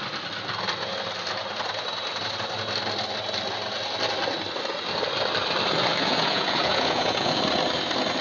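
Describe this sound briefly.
Electric model trains running on a Hornby OO gauge layout: motors whining and wheels clattering steadily on the track.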